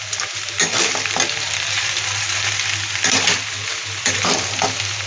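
Pasta frying in a metal wok with a steady sizzle. A metal spatula scrapes and knocks against the pan in several sharp strokes as it is stirred.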